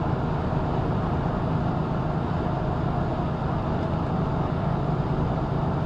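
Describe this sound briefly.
Steady road and engine noise of a semi truck cruising on a highway, heard inside the cab.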